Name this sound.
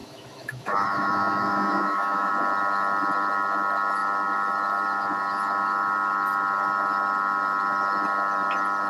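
air pump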